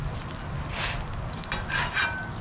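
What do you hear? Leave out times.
Metal cooking utensils knocking and scraping on a flat-top griddle.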